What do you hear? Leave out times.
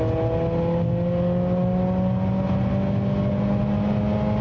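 Mercedes A45 AMG's turbocharged 2.0-litre four-cylinder, fitted with a larger aftermarket turbocharger, pulling hard under full acceleration, heard from inside the cabin. Its pitch climbs steadily.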